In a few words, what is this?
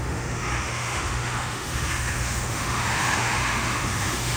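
hose nozzle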